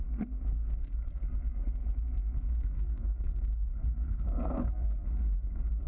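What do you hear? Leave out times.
Wind buffeting the microphone of a camera carried on a moving bicycle: a loud, steady low rumble, with many small clicks and rattles from the tyres on gravel.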